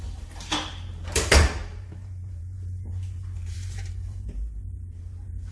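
A sharp knock about half a second in, then a louder double knock with a heavy thud just before one and a half seconds in, over a steady low hum in a small room.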